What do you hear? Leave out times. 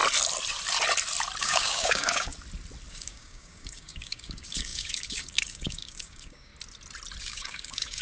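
Water trickling and splashing.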